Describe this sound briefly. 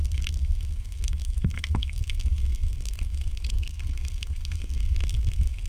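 Muffled underwater sound: a steady low rumble of moving water, swelling now and then, with many scattered sharp clicks and crackles.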